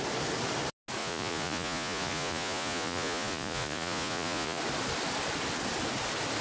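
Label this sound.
stream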